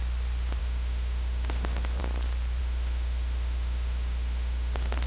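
Steady low electrical hum with hiss, broken by a few faint clicks and crackles; no other sound.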